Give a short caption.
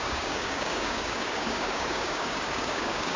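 Steady rush of flowing river water.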